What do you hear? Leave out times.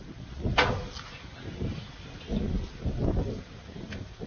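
Wind buffeting the microphone in uneven gusts. Steel hydraulic-cylinder parts are handled through it.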